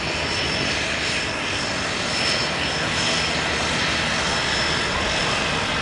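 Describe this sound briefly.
Pilatus PC-7's Pratt & Whitney PT6A turboprop running at taxi power as the trainer taxis past, with a steady high turbine whine over the propeller's low drone.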